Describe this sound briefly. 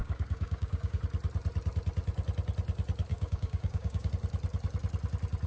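Royal Enfield Continental GT's 535cc air-cooled single-cylinder four-stroke engine idling with an even, steady thump.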